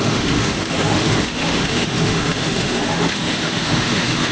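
Fish bones frying in oil in a wok over a gas burner: a steady, dense sizzle, with a low steady hum underneath.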